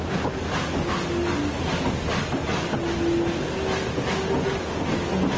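Steam locomotive working with a train, its exhaust beats coming evenly at about two and a half a second over steady hiss and rumble.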